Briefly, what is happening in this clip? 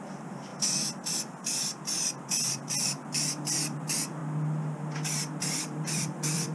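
Aerosol spray can of clear lacquer hissing.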